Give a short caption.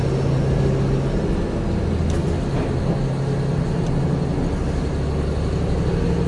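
Diesel engine of a KiHa 40 railcar heard from inside the passenger cabin: a steady low drone whose pitch shifts now and then as the train runs.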